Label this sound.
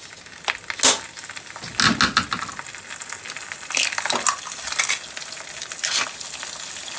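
frying pan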